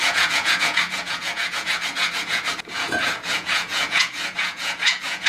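Square hand file worked back and forth in a shallow groove in a steel rod, in quick even strokes of about five a second, with a brief pause about two and a half seconds in.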